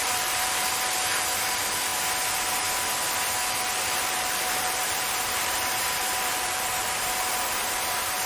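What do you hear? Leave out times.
Leisuwash S90 touchless automatic car wash machine spraying water and foam over a car. A steady rushing spray runs alongside a constant machine whine.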